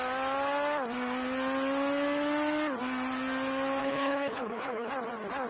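Car engine accelerating through the gears: its pitch climbs steadily and drops sharply at each upshift, three times, then wavers up and down near the end.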